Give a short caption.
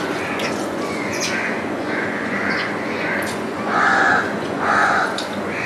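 Crows cawing in three short runs of two or three caws each, over a scatter of close mouth clicks and chewing from a person eating rice and curry by hand.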